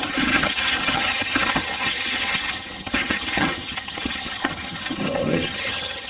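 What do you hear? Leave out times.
Plastic bubble wrap crinkling and rustling continuously as hands pull it off a boxed chess set, with scattered sharp crackles.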